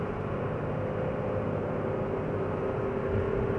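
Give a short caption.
Steady engine and road noise of a moving vehicle, heard from the vehicle itself, with a faint engine hum that shifts in pitch now and then as it drives in traffic.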